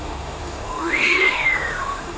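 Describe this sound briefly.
Pet monkey calling in drawn-out, meow-like calls.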